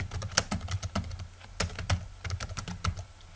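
Computer keyboard typing: keys clicking in an irregular run of keystrokes as text is entered.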